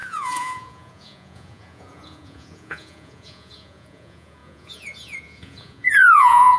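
Young Nias hill myna whistling: a falling whistle about half a second in, a few short high chirps, then a louder falling whistle near the end.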